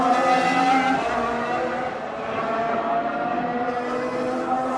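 2016 Formula 1 cars' 1.6-litre V6 turbo hybrid engines running at speed on the circuit, the engine note rising and falling as they change gear.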